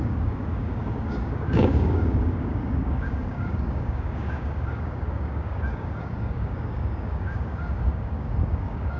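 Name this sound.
animal call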